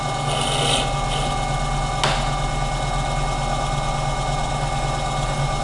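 Small bench lathe running with a steady hum while a cutting tool takes a light pass across the cue tip; one sharp click about two seconds in.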